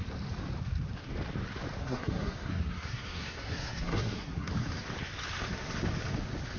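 Wind buffeting a GoPro's microphone during a ski run, with the hiss and scrape of skis sliding over groomed snow. The noise is steady with a low rumble and rises and falls slightly.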